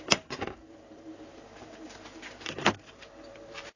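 Light clicks and knocks of meat slices being laid by hand into a glass baking dish, a few about half a second in and another pair near three seconds in, over a faint steady hum.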